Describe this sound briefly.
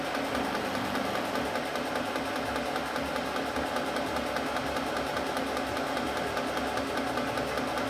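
Vertical milling machine running.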